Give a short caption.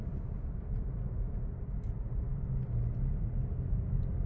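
Steady road and engine noise heard from inside a moving car's cabin: a continuous low rumble with a droning hum underneath.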